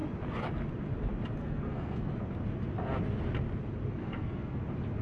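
A steady low mechanical rumble, like an engine or generator running, with a few light clicks over it.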